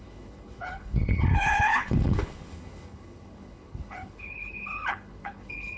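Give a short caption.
Falcon calling repeatedly.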